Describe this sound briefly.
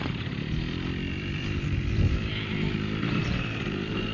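Yamaha AG100 two-stroke farm motorbike running, its engine note rising and falling as the throttle is worked.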